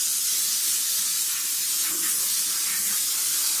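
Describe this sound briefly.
Sauber Brilliance steam cleaner jetting steam with a loud, steady hiss.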